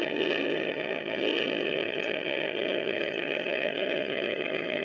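Aristo-Craft Mallet garden-scale model steam locomotive running slowly, its onboard QSI sound system playing steam locomotive sounds through a small speaker along with motor and wheel noise. The sound is steady and loud, with several held tones in it.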